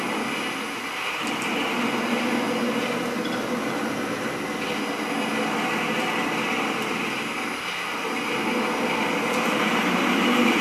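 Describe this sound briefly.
Pintograph drawing machine running.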